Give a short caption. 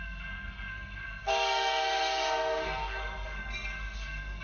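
CN freight diesel locomotive approaching a grade crossing, its engine rumbling while it sounds its horn in a series of short and long blasts.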